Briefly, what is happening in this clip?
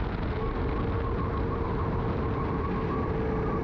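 Sodi racing kart's engine running hard under race conditions, its pitch rising and falling through the corners, heard onboard over a heavy, steady rush of wind on the helmet-mounted camera.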